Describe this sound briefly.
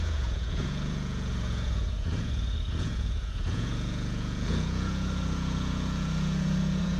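ATV engine running steadily under load, its pitch dipping and rising several times as the throttle is eased and opened again.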